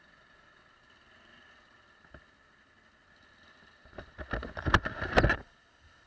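Rubbing and knocking right at the camera microphone as the camera is moved: a rapid cluster of loud knocks about three and a half to five and a half seconds in, over a faint steady hum of idling traffic.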